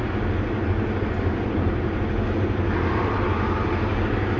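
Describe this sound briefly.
Steady low rumble with no breaks or distinct events, like the cabin noise of a running vehicle.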